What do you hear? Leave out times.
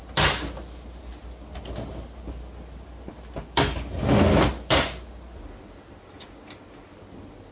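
Plastic LEGO Technic parts clicking and knocking as pins and plates are pressed together by hand.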